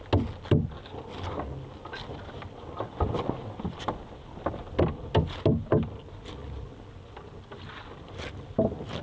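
Gloved hands pulling and untangling a nylon monofilament fishing net close to the microphone: rustling with sharp knocks and scrapes in clusters, two near the start, four around the middle and two near the end.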